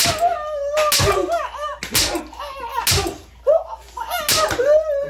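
A child's staged beating: sharp slaps landing one after another, about one a second.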